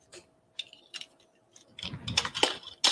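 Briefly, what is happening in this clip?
Measuring spoons clinking and jangling as one is picked out and worked into a box of baking soda: a few light clinks.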